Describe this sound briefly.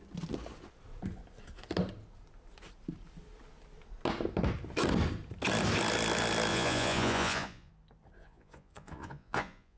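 Handling noises and knocks as parts are moved.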